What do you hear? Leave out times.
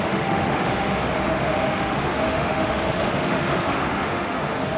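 Boeing 737-800 jet engines idling: a steady roar with a whining tone that comes and goes.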